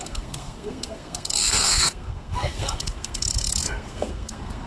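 Carp fishing reel ticking and whirring in two short spells, about one and a half seconds in and again near three and a half seconds, while a hooked fish is played on the bent rod.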